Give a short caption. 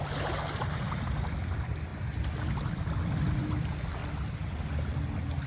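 Small waves lapping and washing in over a pebble beach in gentle, uneven surges.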